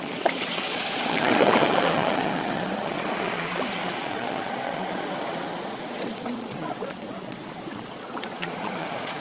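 Small sea waves lapping and washing over stones in shallow water at the shore. One wash swells up about one and a half seconds in and slowly fades, with a few small clicks.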